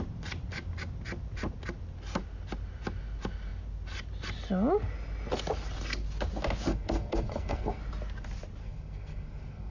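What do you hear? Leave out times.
Paper being handled and rubbed: a foam ink-blending tool is scrubbed over a sheet of patterned paper, with scratchy rubbing, rustling and many small clicks and taps.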